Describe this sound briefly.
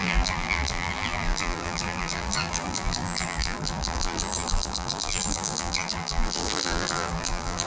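Fixed-spool reel ticking while a hooked carp is played on a bent rod.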